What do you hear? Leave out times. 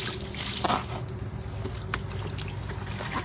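Water splashing and dripping as wet fish are handled on mud.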